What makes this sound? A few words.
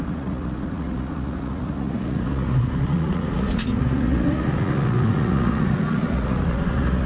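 bus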